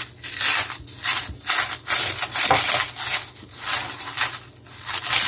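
Plastic cling film being peeled off a bowl and crumpled in the hand, crackling and crinkling in irregular bursts.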